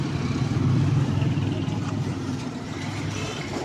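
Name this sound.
electric pump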